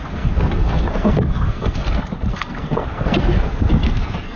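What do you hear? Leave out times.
Kayak paddling: paddle blades dipping and splashing in the water in irregular strokes, with wind buffeting the microphone in a steady low rumble.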